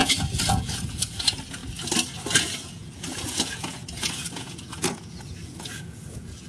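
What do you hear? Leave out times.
Close handling noise of a plastic basin and a plastic crate with a cloth sack: irregular scraping, knocking, clicking and rustling as crabs are tipped and sorted.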